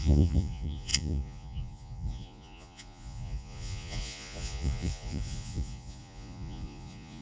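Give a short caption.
Gusty wind buffeting the microphone in irregular low rumbles, with a paper bag crinkling as it is crumpled by hand.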